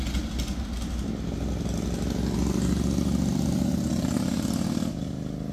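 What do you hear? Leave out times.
Motorcycles passing one after another on a winding road.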